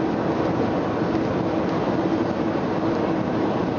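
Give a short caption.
Steady road noise inside a car cruising at highway speed: tyre and wind noise with a steady low hum.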